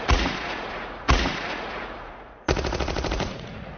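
Gunfire: two single shots with echoing tails about a second apart, then a short rapid burst of automatic fire lasting under a second.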